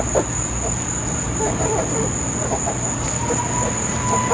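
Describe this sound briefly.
Free-ranging chickens calling and clucking.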